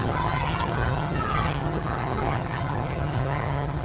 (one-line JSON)
{"title": "鳳山工協市場, Kaohsiung City - Walking in the traditional market", "date": "2018-03-30 09:43:00", "description": "Walking in the traditional market", "latitude": "22.63", "longitude": "120.37", "altitude": "18", "timezone": "Asia/Taipei"}